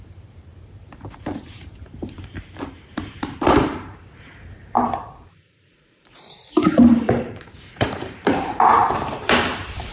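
A cardboard box set and plastic Blu-ray cases being handled: scattered taps, knocks and clacks, with the loudest cluster in the second half as the stack of cases is lifted out and set down on a marble tabletop.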